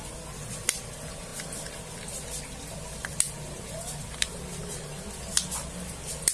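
A smartphone's plastic casing being pressed together by hand: about six short, sharp clicks spread unevenly over several seconds, as the back cover's clips snap into place. A low, steady hum runs underneath.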